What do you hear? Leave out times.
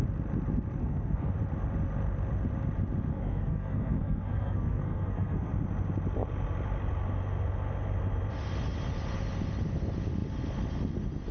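Steady low rumble of a running engine with wind noise, as from a moving vehicle.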